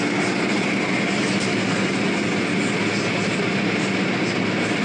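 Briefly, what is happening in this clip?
Automatic car wash machinery running: a steady, unchanging rush of noise with a low hum underneath.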